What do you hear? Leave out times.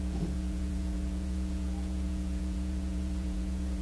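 Steady electrical mains hum over quiet room tone.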